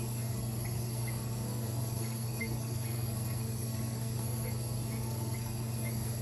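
Crystal microdermabrasion machine running: a steady low hum from its vacuum pump and motor while the handpiece is worked over the skin.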